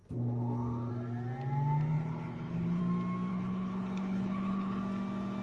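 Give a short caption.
Player piano's suction pump motor starting up.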